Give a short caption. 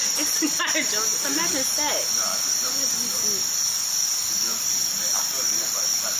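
Steady, high-pitched chorus of insects droning without a break.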